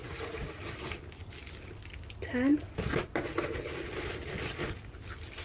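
Rustling and crinkling of packaging as a hand rummages in a cardboard advent calendar box and pulls out a wrapped gift. Two sharp taps come about three seconds in, just after a short hum of a voice.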